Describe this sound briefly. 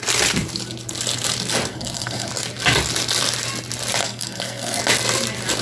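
Thin plastic packaging crinkling and rustling as it is handled and pulled open by hand.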